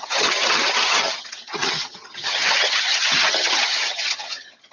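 Sheet of packing paper being unwrapped from a beer can and crumpled by hand, a dense crinkling that comes in two long stretches with a short lull between them.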